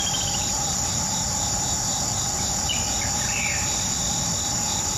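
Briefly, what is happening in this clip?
A steady outdoor chorus of insects: a continuous high buzz over a faster pulsing trill.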